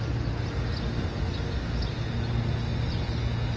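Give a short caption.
Outdoor ambience: a steady low rumble with a faint steady hum, like distant traffic, and short high chirps of small birds now and then.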